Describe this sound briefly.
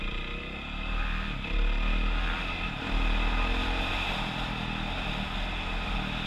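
450 dirt bike engine running under way on a gravel track, its pitch rising and falling with the throttle, with wind and tyre noise.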